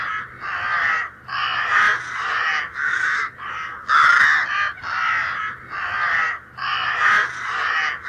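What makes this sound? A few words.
crow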